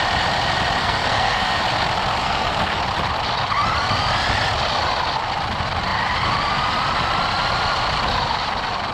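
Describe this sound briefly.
RC buggy's motor and drivetrain whining, the pitch rising and falling with the throttle. Under it is a steady rumble of the tyres rolling over a rough gravel road.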